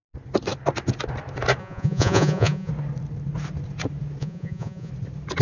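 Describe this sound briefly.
Scattered clicks and light knocks of fabric being handled and positioned at a Singer Heavy Duty sewing machine, over a low steady hum.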